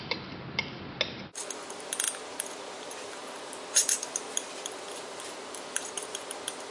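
Metal spatulas scraping and tapping on a glass slab and against each other while working a paste together, with irregular light clicks and scrapes.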